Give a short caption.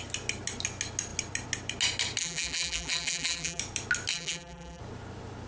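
Eggs being beaten by hand in a bowl: a utensil clicking quickly and regularly against the bowl's side.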